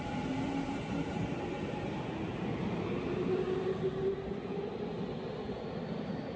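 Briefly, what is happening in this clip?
Electric subway commuter train pulling out of the station and accelerating: its traction motors give a whine that rises in pitch over the running noise of the passing cars.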